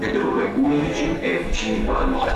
Anouncements, Franzensfeste, Bozen, Italien - Station Franzensfeste
Waiting for the train from Bologna. The anouncements in Italian and German are repetetive. A local train is coming. A train drives through the station. Birds are singing. Young students are chatting. A siren, the usual saturday noon test. Some wind. There is a cut where one train became to loud, as I hope quite audible.
Fortezza BZ, Italy